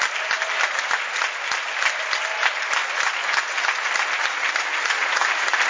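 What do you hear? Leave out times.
A large church congregation and choir applauding: many hands clapping in a dense, irregular patter at a steady level.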